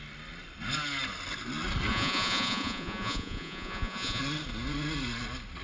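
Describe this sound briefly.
Dirt bike engine coming closer and revving.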